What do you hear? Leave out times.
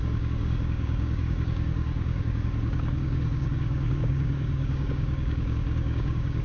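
Kawasaki Ninja 1000's inline-four engine running at an even, steady note as the bike rolls down a rough stony track, with a few light clatters from the rocky surface.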